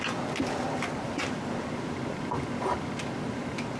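About eight light, uneven clicks and taps of a tool against a plastic console part during a plastic-welding repair, the loudest about one and a half seconds in, over a faint steady hiss.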